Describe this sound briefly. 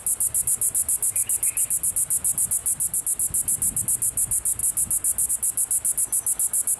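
Cicada singing: a loud, steady, high-pitched buzz made of rapid, evenly repeating pulses.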